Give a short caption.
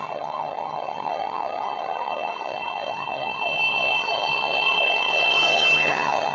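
Motorcade escort siren in a fast yelp.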